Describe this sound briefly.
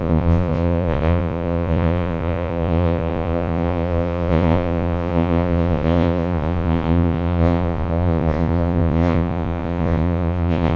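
Tobu 10000-series electric train (field-chopper control, DC compound-wound motors) running, heard from inside the motor car: a steady rumble with repeated rail-joint clicks.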